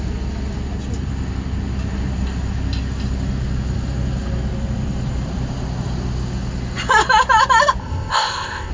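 A steady low mechanical rumble with a low hum, then a woman laughing in a short burst about six and a half seconds in.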